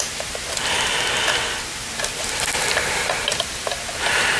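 Light scattered clicks and ticks of a resistor's wire lead being fitted and bent onto a tube socket's pins and solder tag strip, with a sharper double click about halfway through.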